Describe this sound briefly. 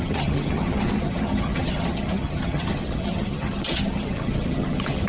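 Intercity bus's diesel engine running steadily, heard from inside the cab, with frequent clicks and rattles of the bodywork.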